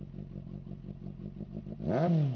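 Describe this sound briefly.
Kawasaki Z800 inline-four engine revved through its standard exhaust: two quick blips.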